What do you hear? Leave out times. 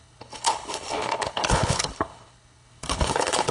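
Plastic food container lid being opened and closed again and again.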